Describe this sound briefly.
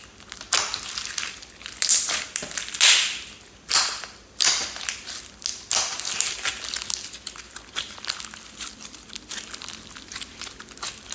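Glossy slime mixed with foam beads being squeezed, folded and stretched by hand, giving clusters of short sharp crackles and pops.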